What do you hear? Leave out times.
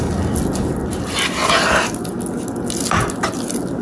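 Thick chocolate batter being stirred and scraped in a non-stick pot with a spoon and spatula.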